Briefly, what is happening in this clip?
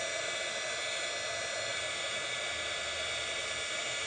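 Craft heat tool running steadily, blowing hot air over crackle paste on paper to dry and crack it: an even whir with a faint steady high whine.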